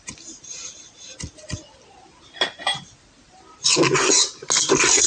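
Cake batter being stirred in a metal bowl as flour is mixed into beaten eggs and sugar. Faint scrapes and clicks at first, then louder rubbing and scraping from about three and a half seconds in.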